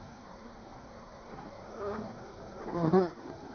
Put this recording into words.
silent village day as heard from Tauragnai mound